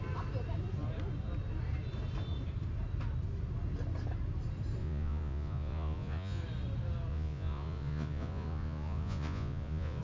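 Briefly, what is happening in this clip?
Busy city street ambience: a steady low rumble of passing motorbike and car traffic, with people's voices talking in the background.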